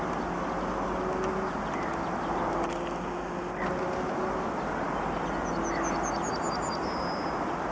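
2TE10MK diesel locomotive's engines running as it approaches hauling a freight train: a steady drone with a faint low hum. A songbird sings a short phrase of high notes near the end.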